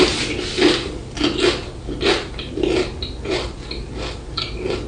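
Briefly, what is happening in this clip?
A man biting and chewing a crunchy tortilla chip with his mouth closed.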